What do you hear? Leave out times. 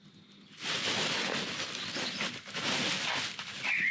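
A full plastic bin bag of litter rustling and crinkling as it is handled and set down on a bathroom scale, in two spells with a short quiet gap between them, with a few light knocks. A bird chirps briefly in the background.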